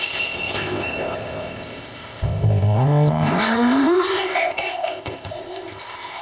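A sports car's engine comes in loud and accelerates hard, its pitch climbing steadily for about two seconds, then holding briefly before fading as the car pulls away. Before it, a noisy jumble of sound.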